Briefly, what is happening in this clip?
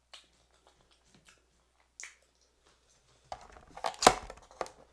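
Packaging and a bottle being handled as a hot sauce bottle is fished out from behind a food box.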